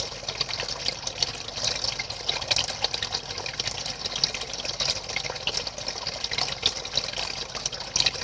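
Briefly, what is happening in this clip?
Thin jets of water pouring into a pool of standing water: steady, unbroken splashing with a fine crackle.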